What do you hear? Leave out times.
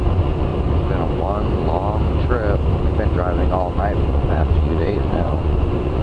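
Semi-truck cab interior at highway speed: a steady low drone of engine and road noise, with indistinct voices breaking in several times.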